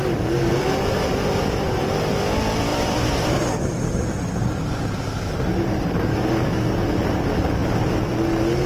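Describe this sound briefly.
Open-wheel dirt race car's engine at racing speed, heard loud from inside the cockpit. Its pitch rises and falls as the driver gets back on the throttle and lifts through the corners.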